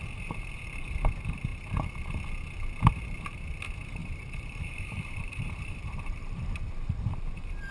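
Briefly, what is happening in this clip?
Mountain bike riding down a dirt singletrack: a steady rumble of tyres and air on the microphone, with sharp knocks and rattles from the bike going over bumps.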